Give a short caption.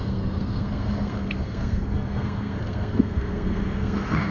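A boat motor's steady low hum under wind and water noise, with a couple of light clicks.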